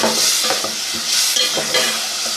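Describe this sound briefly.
Lentils being stirred into masala frying in ghee in a cooking pot: a spoon scraping and knocking against the pot several times over a steady sizzle.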